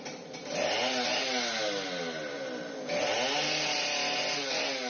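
A small petrol engine is revved twice, each time its pitch jumping up sharply and then slowly falling away. Just before that come a few light metallic clicks from a screwdriver working on a small carburetor.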